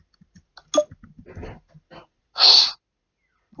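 A click about a second in, then a short, sharp breathy burst close to a phone microphone near the end, followed by a man saying 'ji'.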